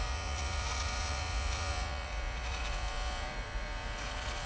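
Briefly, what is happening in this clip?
Electric beard trimmer buzzing steadily as it is run across the neck to trim the beard neckline.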